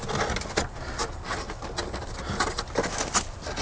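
Glove box liner being worked out through the metal dash opening of a 1967–72 Chevy truck with a plastic pry tool: irregular scraping, rubbing and small clicks as its edges catch and slip past the metal.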